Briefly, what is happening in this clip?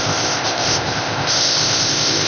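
Hand sanding of a wooden stair baluster spinning on a wood lathe.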